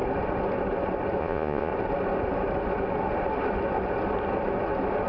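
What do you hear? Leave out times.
Steady, muffled wind and road rumble picked up by a bicycle-mounted GoPro Hero3 camera while riding a road bike at speed.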